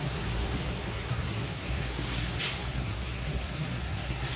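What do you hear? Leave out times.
Steady low rumble of street traffic, with a few sharp clicks.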